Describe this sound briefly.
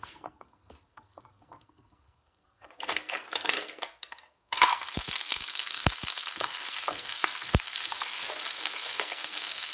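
Frozen mussels in their shells going into a hot oiled frying pan.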